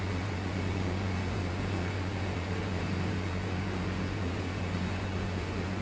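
Steady low machine hum under a light hiss.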